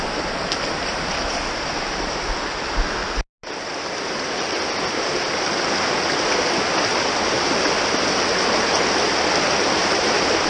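Small stream's water rushing steadily over rocks and around a logjam. The sound drops out for a moment about a third of the way in, then the rushing returns a little louder.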